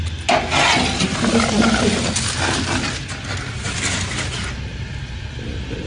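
Tableware handling noise: a sharp clack about half a second in, then a few seconds of irregular rustling and scraping that fade out before the end.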